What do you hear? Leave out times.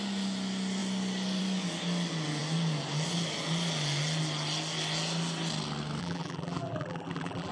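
Modified diesel pulling tractor running at full throttle under load as it drags the sled, its engine note rising.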